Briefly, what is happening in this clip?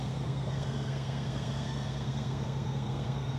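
Ford F-250 Super Duty's diesel engine idling steadily, heard from inside the cab, with an even low pulse under a constant hum.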